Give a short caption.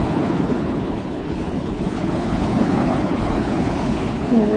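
Sea surf breaking and washing onto the beach in slow swells, with wind on the microphone.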